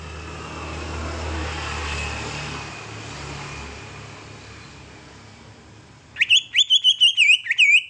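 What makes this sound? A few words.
leafbird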